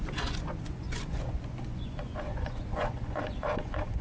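Wooden sawhorse roping dummy being lifted and tipped: scattered knocks and short creaks of the wood, over a steady low rumble of wind on the microphone.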